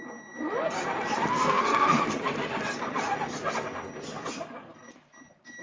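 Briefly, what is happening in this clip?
Electric motor of a Traxxas radio-controlled model running in bursts and revving up.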